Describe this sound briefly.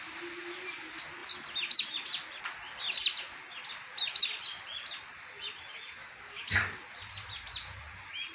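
Turkey poults peeping.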